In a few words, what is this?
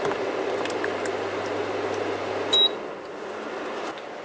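boiling water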